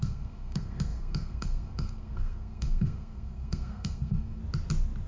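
A run of light, irregularly spaced clicks, a dozen or more over several seconds, from a computer mouse and keyboard being worked while painting with a brush tool, over a low steady hum.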